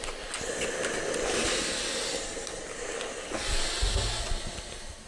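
Steam iron hissing as it puffs steam, in two stronger bursts, with a dull bump a little past the middle.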